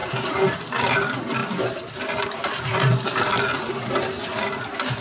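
Milk sloshing as a long metal stirring rod is worked through a large aluminium cooking pot (deg) of milk and rice, with a steady hum underneath.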